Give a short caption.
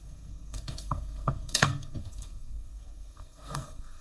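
Irregular small clicks and light knocks from handling a SUNWA YX-960TR analog multimeter: its rotary range selector is turned through its detents and the plastic case is shifted on a wooden table.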